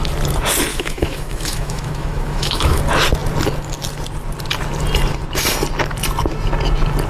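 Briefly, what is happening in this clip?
A person biting and chewing braised meat, with many small, irregular mouth clicks and smacks.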